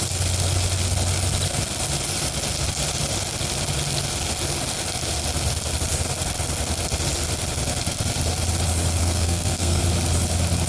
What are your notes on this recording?
sound of roasted beetroots taken out of the oven